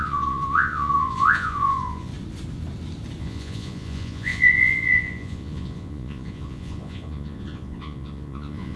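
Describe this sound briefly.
Bird-like whistling close to a microphone, in three phrases.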